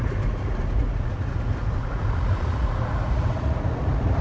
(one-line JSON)
{"title": "Berlin: Vermessungspunkt Friedel- / Pflügerstraße - Klangvermessung Kreuzkölln ::: 27.08.2011 ::: 02:35", "date": "2011-08-27 02:35:00", "latitude": "52.49", "longitude": "13.43", "altitude": "40", "timezone": "Europe/Berlin"}